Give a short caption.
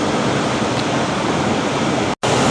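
Ocean surf breaking and washing in a steady rush, with four brief silent gaps.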